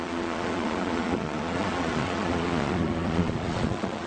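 Boat engine running at a steady pitch under a wash of water and wind noise, growing slightly louder.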